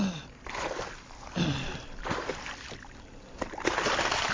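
A hooked flounder thrashing and splashing at the surface beside a landing net, loudest near the end. Two short, falling, voice-like calls come earlier.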